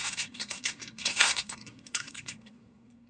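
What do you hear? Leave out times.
Baseball trading cards being handled: a stack of card stock rustling, sliding and flicking in a run of short bursts.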